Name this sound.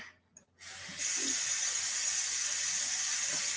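water tap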